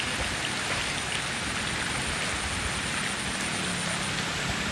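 Steady outdoor hiss of flowing river water and breeze, with a faint low hum in the second half and a thin high whine that stops about four seconds in.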